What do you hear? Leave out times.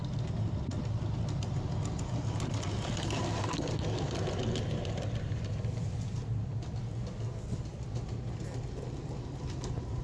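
Aristo-Craft G-scale 0-4-0T steam locomotive model running on brass track, its electric motor and gears humming steadily, with occasional clicks from the wheels on the rails.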